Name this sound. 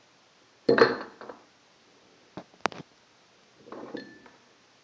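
forks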